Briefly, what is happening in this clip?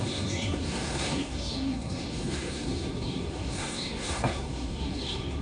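Birds chirping in short repeated calls.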